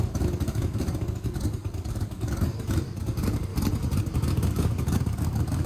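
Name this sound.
car engine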